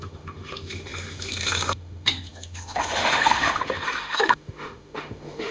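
Water being poured into a drinking glass in two spells, a short one and then a longer one about two and a half seconds in, with a sharp knock near the end.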